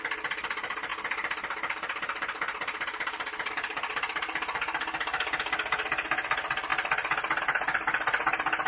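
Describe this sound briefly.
Small motor and gear drive of a homemade miniature toy tractor running.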